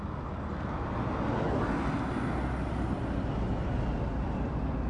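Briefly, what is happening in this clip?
Convoy of lorries driving past one after another, each passing as a swell of engine noise and tyre hiss on the wet road.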